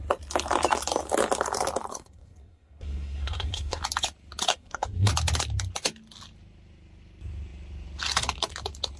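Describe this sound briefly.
Hard plastic toys cracking and breaking under a car tyre.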